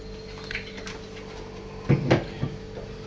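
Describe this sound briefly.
A few soft knocks and clicks of kitchen items being handled on a stone countertop.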